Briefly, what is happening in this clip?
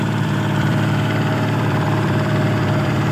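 Single-cylinder diesel engine of a two-wheel walking tractor running steadily under load as it pulls a disc plough through wet soil.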